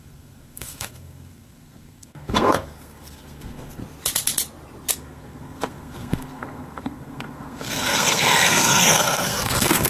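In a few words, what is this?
plastic wrap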